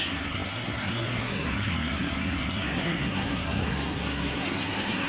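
A motor vehicle's engine rumbling, swelling a little louder in the middle and easing off again, over a steady hum of traffic.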